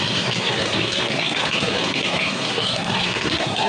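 Chicken karaage pieces frying in a pan of hot oil: a steady sizzle full of quick small crackles and pops.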